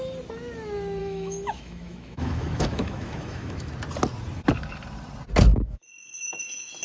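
A brief wavering tone that falls in pitch. Then a car door handle clicks several times, and a loud knock of the door comes about five and a half seconds in.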